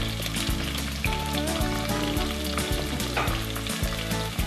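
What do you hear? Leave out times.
Chopped onions sizzling as they fry in oil in a cast-iron pot, stirred with a spatula.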